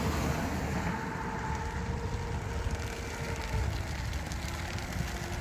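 Pro Boat UL19XR radio-controlled outrigger boat running flat out, its electric motor giving a steady high whine. The whine drops to a lower pitch about four seconds in, then rises sharply near the end. Wind rumbles on the microphone underneath.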